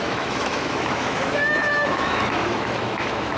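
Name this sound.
footsteps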